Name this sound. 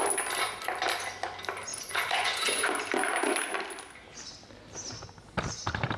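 chain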